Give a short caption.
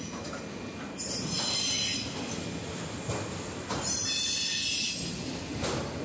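Union Pacific intermodal and auto-rack freight cars rolling past.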